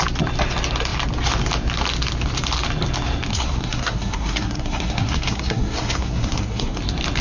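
Foil-wrapped Panini Prizm Draft trading card packs being shuffled in the hands: a continuous, irregular crinkling and rustling of the foil wrappers.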